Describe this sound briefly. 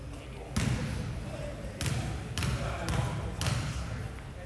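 Basketball bouncing on a hardwood court with sneakers squeaking in short high-pitched chirps.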